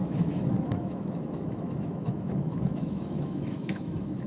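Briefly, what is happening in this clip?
Car driving at low speed, heard from inside the cabin: steady engine and tyre-on-road noise.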